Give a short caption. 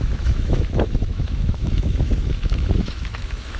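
Wind buffeting the microphone over the low rumble and rattle of an e-mountain bike rolling over a dirt trail.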